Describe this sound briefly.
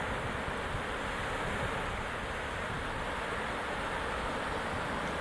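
Small Baltic Sea waves breaking and washing onto a sandy beach, a steady hiss of surf, with low wind rumble on the microphone.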